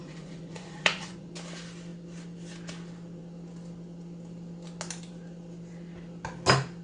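Scissors snipping through folded paper in a few short, sharp snips, with a louder click near the end, over a steady low hum.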